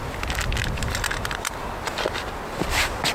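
Hands handling a small metal fire-kit tin and cotton balls: a run of small clicks and rustles, with one sharper click about one and a half seconds in.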